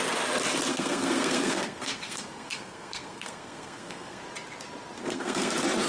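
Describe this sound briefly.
A knife cutting through the packing tape and cardboard of a shipping box.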